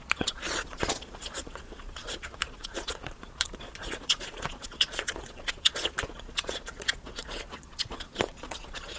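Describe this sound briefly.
Close-miked eating sounds: biting, crunching and chewing food, with many short, irregular clicks and wet mouth noises.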